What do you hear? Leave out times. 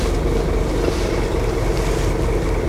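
Steady drone of a heavy goods vehicle's diesel engine and road noise heard from inside the cab as the truck moves slowly through town.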